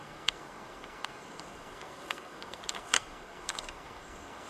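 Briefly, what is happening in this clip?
Ramrod clicking and tapping against the muzzle and bore of a .50 caliber flintlock rifle as a patched ball is rammed down.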